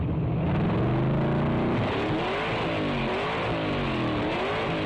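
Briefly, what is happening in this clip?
Red first-generation Chevrolet Camaro's engine revved in a rev-off contest, loud.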